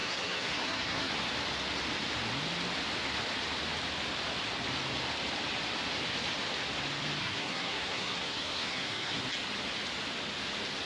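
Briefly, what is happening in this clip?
Steady rush of splashing water.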